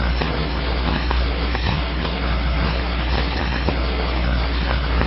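Steady low mains-type hum and hiss with faint scattered clicks and crackle, one slightly louder click near the end: the background noise of an old film soundtrack.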